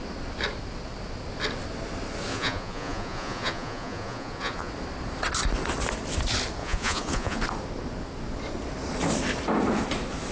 Sound effects > Other mechanisms, engines, machines
ticking of the clock
clock, ticking, time